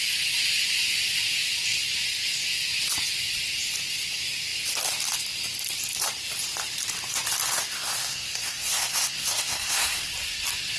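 Knitted wool hood rustling and scraping close to the microphone as it is pulled down over the face, in many short scratchy rustles from about four and a half seconds in, over a steady high-pitched hiss.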